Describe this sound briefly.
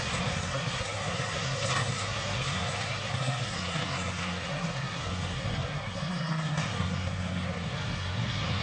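John Deere 7R 210 tractor's six-cylinder diesel engine running steadily under load while pulling a subsoiler through the ground.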